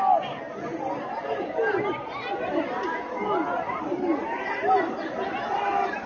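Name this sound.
crowd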